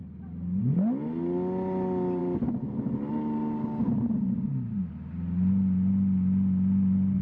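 Lamborghini Aventador's V12 revved while standing still. The revs fall away, climb steeply about half a second in and are held high for about three seconds with a brief dip, then drop back about four and a half seconds in to a steady idle.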